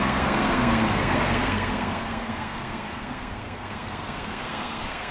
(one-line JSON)
{"title": "Raglan St, Waterloo NSW, Australia - Raglan Walk", "date": "2020-07-10 21:15:00", "description": "The centre of Raglan Street Recorded with a Zoom Mic Pro", "latitude": "-33.90", "longitude": "151.20", "altitude": "34", "timezone": "Australia/Sydney"}